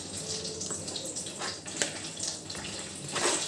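Spatula pressing and scraping wet onion-tomato paste through a stainless steel mesh strainer: a run of soft, wet scraping strokes, a little louder about three seconds in.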